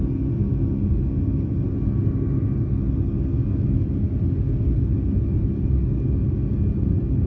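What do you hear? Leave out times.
Boeing 757-200's Pratt & Whitney PW2000-series turbofans at takeoff thrust, heard from a cabin seat over the wing: a steady, loud drone with a deep hum and several steady tones as the jet lifts off and climbs.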